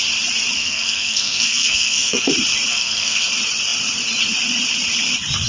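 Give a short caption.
Steady high-pitched chirring of crickets.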